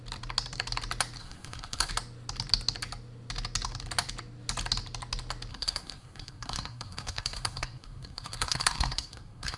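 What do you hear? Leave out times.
Typing on a full-size backlit computer keyboard.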